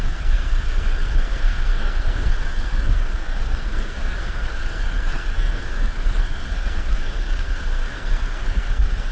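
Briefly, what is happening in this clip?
Wind rumbling and buffeting on the microphone, with a faint steady high-pitched drone underneath.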